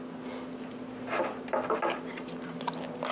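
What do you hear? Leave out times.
Scattered light clinks and scrapes of knives and forks on plates as pancakes are cut and eaten, over a faint steady hum.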